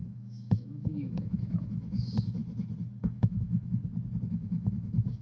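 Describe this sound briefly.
Sharpie marker scribbling quickly back and forth on paper while coloring in, with small ticks as the tip strikes the sheet, over a steady low hum.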